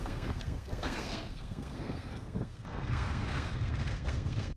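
Wind buffeting an action camera's microphone during a fast snowboard run downhill, mixed with the rush of board edges scraping over snow, swelling in surges; it cuts off suddenly near the end.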